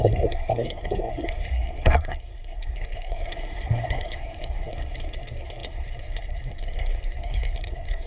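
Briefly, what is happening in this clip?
Muffled water noise heard from below the surface while snorkeling.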